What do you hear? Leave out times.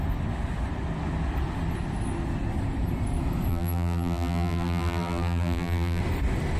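EMT city buses and street traffic passing through a roundabout.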